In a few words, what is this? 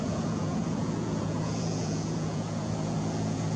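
motor vehicle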